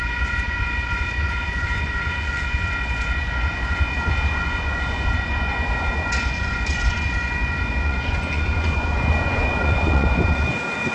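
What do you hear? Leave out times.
Railroad crossing warning bell ringing continuously while the signals flash, over a low rumble.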